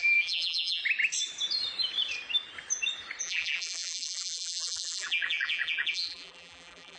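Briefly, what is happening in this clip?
Songbirds singing: phrase after phrase of fast trills and chirps.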